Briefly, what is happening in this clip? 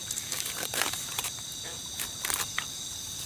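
A steady high chorus of night insects.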